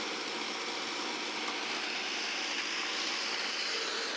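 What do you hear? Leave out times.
JCB 3DX backhoe loader's diesel engine running steadily under load as the backhoe digs a trench.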